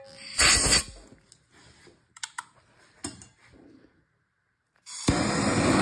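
A short blast of compressed air from an air blow gun into a jam-jar pulsejet, stirring up its methanol fuel, and a few faint clicks. Near the end a torch lighter hisses steadily as its flame is held to the jar to light it.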